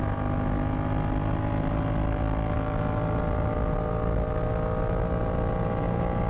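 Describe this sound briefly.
Motorcycle engine under way, pitch climbing slowly as it pulls through a gear.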